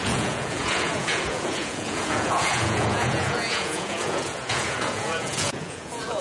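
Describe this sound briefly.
Bowling alley din: bowling balls rumbling down the lanes and pins being struck, with scattered knocks over a steady murmur of voices.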